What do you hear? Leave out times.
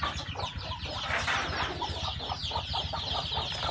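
A brood of young chicks peeping without pause: many high, falling peeps overlapping.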